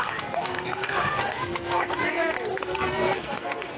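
A crowd of marching-band members chattering and calling out over one another, with scattered sharp clicks and taps and no drumming.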